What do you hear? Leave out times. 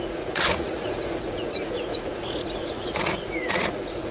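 Wild birds calling in the background: many short chirps and trills overlap throughout, over a steady low hum.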